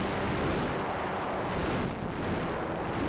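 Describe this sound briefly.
Airflow rushing over the onboard camera's microphone on a Multiplex Solius RC plane in flight.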